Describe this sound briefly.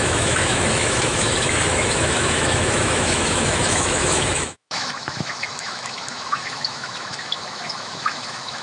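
Water bubbling and running steadily in a goldfish tank, with a few small splashes.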